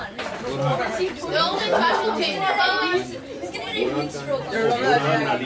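People chattering close to the microphone, several voices talking over each other with no clear words.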